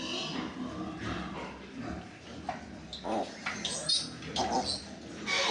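Piglet squealing in several short cries while it is held and its mouth is handled.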